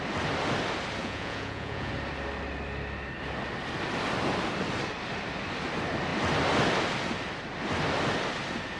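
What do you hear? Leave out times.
Sea surf with wind: waves rushing and breaking in slow swells.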